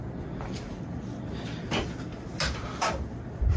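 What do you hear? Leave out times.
Vintage Sears (Emerson) ceiling fan coasting down after being switched off, with a low steady hum underneath. About half a dozen light clicks and a couple of dull knocks are scattered through it.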